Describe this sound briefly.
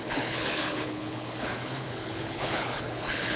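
Upholstery extractor's vacuum motor running steadily with a low hum, as its hand wand is worked over a cloth car seat.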